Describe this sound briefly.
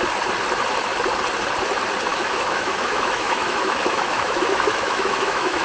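Small waterfall and stream splashing steadily over mossy rocks.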